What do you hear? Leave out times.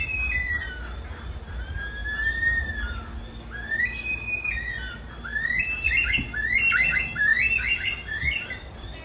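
Birds calling.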